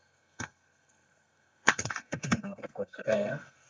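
Computer keyboard typing: a single keystroke about half a second in, then a quick run of keystrokes about two seconds in, followed by a short murmur of voice.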